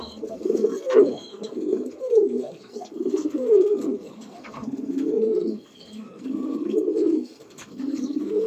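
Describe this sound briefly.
Domestic pigeons cooing in a loft, one low coo after another.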